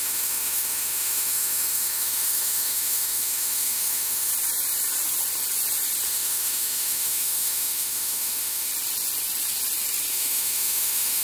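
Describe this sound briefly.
Bacon strips sizzling steadily in a frying pan, the fat spattering as they fry.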